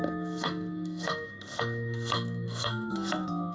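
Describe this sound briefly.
Kitchen knife chopping an apple on a wooden cutting board.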